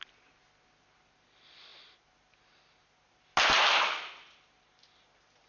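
Two .22 target pistol shots fired almost together, about a tenth of a second apart, a little past halfway through, ringing out with about a second of reverberation in the range hall.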